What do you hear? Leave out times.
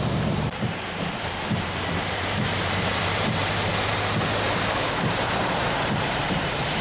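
Heavy rain and vehicles driving through street floodwater, their tyres throwing up spray.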